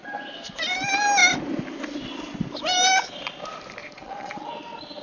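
Domestic cat meowing: two clear meows, about a second in and about three seconds in, with fainter, shorter calls between them.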